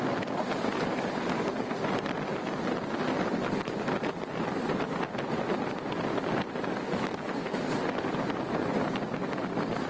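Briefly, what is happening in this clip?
Train running on the rails, heard from inside the carriage as a steady, loud rush of running noise with no clear rhythm.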